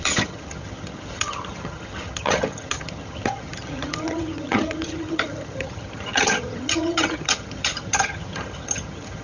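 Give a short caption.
Scattered sharp clicks and knocks of kitchen utensils, a plastic bottle and a metal wok being handled at an open-fire cooking station, a dozen or so spread out.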